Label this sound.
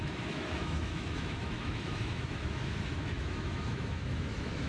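freight train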